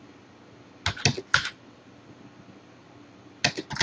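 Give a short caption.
Computer keyboard keys tapped in about six short quick bursts of a few strokes each, with pauses between, as an IP address is typed.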